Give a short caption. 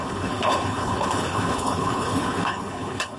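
Squid, chicken, cabbage and shirataki sizzling in squid ink in a frying pan as they are stirred.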